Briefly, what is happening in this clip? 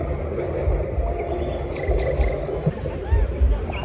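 Birdsong played over loudspeakers as the show's forest soundscape: high chirps.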